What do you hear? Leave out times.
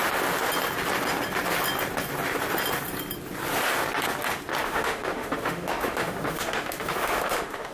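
Crinkly plastic bag rustling as granola is shaken out of it and pours into a ceramic bowl.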